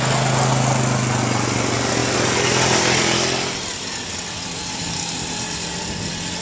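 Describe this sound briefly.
Small youth quad bike engines running as riders circle a dirt track. The engine note shifts in pitch with throttle, and the sound swells and fades several times as the quads pass close and move away.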